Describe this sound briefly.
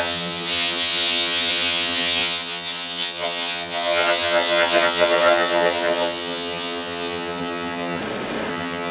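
Kitchen work.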